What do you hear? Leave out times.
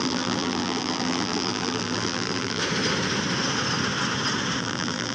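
New Hind 999 combine harvester running as it cuts paddy: a steady, loud mix of diesel engine and the reel, cutter bar and threshing machinery, with a thin high whine on top.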